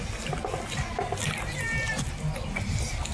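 Metal utensils clink sharply on the floor, the loudest clink about half a second in, with another right at the start and a few lighter ticks. A brief high animal call sounds about halfway through.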